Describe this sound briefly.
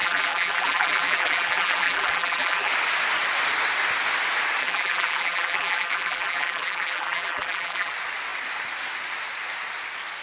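Concert audience applauding.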